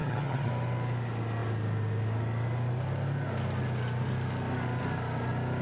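Kawasaki Teryx 800 side-by-side, fitted with snow tracks, driving through snow with its V-twin engine running steadily, heard from inside the cab. The engine note shifts slightly about three seconds in, and the sound cuts off suddenly near the end.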